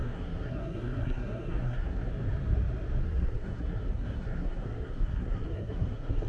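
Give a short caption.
Toronto subway car running through a tunnel, heard from inside the car: a steady rumble of wheels on rail with a faint high whine.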